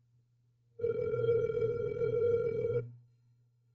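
Telephone ringback tone of an outgoing call, played through a mobile phone held up to a microphone: one steady two-second ring about a second in, the call still waiting to be answered.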